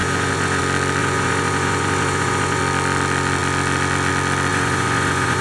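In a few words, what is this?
air compressor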